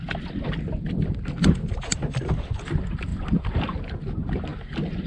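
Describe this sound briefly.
Speedboat on the water, with a steady low rumble, irregular knocks and splashes of water against the hull, and wind buffeting the microphone.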